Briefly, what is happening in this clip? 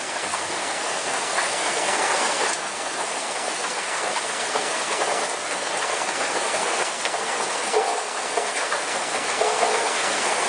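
Heavy rain pouring down in a thunderstorm downpour: a dense, steady hiss of falling and splashing water that swells and eases slightly a few times.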